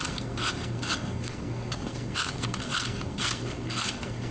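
Small kitchen knife cutting through a crisp peeled Granny Smith apple held in the hand, a short crunchy cut about twice a second as it is chopped into tiny pieces. A faint steady low hum underneath.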